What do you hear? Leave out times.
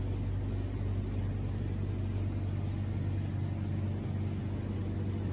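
QD-600SA dry-type copper wire granulator and separation line running: a loud, steady machine drone with a strong low hum under an even broad hiss.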